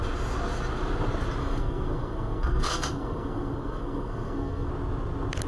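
Interior sound of a Mercedes-Benz Citaro G C2 articulated city bus, its engine running at a steady low rumble. About two and a half seconds in comes a single loud knock with a short hiss, and light clicks follow near the end.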